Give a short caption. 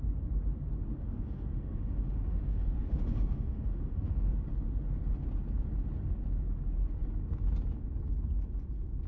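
Car driving, heard from inside the cabin: a steady low rumble of road and engine noise.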